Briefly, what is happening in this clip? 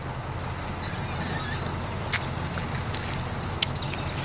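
Small electric motor of a miniature toy concrete mixer humming steadily while wet concrete pours from its chute into a steel bowl. There are a few sharp clicks and some short high chirps.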